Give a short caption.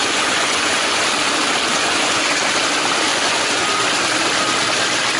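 Stream water rushing steadily, an even hiss of flowing water with a few faint low knocks.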